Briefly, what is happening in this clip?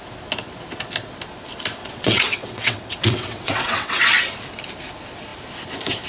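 Hands handling cardstock on a cutting mat: paper sliding and rustling, and a stylus tool rubbed along the edge of a freshly glued paper pocket to press it down.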